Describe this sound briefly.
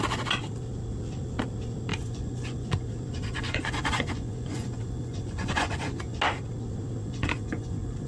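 Santoku knife cutting raw beef into cubes: short, irregular scrapes and knocks of the blade on a plastic cutting board.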